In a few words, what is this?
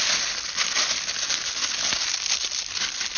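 paper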